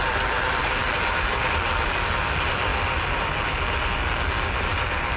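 WPL B16 RC truck's electric motor and gearbox whining steadily as it hauls a loaded trailer, the whine fading as the truck drives off, over a steady low rumble.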